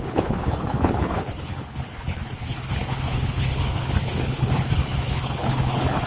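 Motorboat engine running under way, with wind buffeting the microphone. A low steady hum comes up about one and a half seconds in.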